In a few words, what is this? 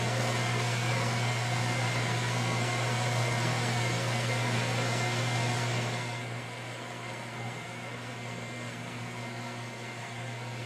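lathe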